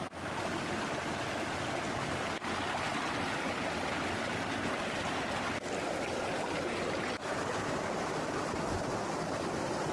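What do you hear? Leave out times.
Mountain stream running over rocks: a steady rushing of water whose loudness jumps up or down abruptly several times.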